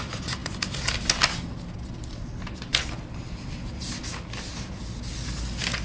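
Pages of a textbook being turned by hand: a quick run of crisp paper rustles and flicks in the first second and a half, a single flick about three seconds in, and a few more near the end.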